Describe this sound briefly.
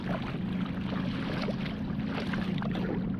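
Choppy lake waves splashing and slapping against a kayak's bow and hull, with wind noise on the microphone and a steady low hum underneath.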